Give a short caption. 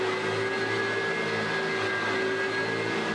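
A 1990 Eureka Model 1432 upright vacuum cleaner running steadily on carpet, its motor giving a constant whine whose pitch wavers slightly as it is pushed back and forth.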